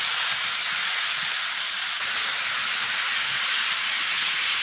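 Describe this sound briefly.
HO scale model freight train rolling along the track: a steady rolling hiss of small metal wheels on the rails, with scattered clicks and a faint low hum.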